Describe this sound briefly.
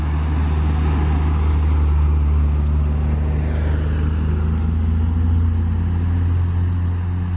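A VW Golf II GTI with a four-cylinder engine enlarged from 1.8 to 2.0 litres, with a worked head and cam, driving past.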